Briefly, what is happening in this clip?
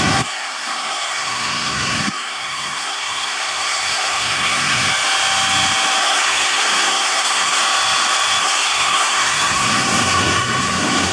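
Peterbilt 357 6x6 water truck driving by with its diesel engine running while its water cannon and spray heads discharge, a steady hiss of spraying water with a steady high whine over it.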